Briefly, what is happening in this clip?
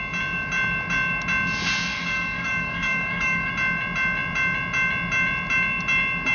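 BNSF GP38-2 diesel-electric locomotive's EMD two-stroke engine running with a low, pulsing rumble as the locomotive approaches slowly.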